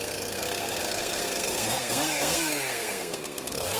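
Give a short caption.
Gas chainsaw running at full throttle, cutting through a large oak log.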